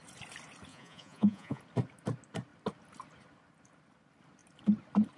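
Water splashing and pouring off a plastic basket fish trap as it is lifted out of shallow water. This is followed by a run of about six sharp knocks, roughly three a second, and two more knocks near the end.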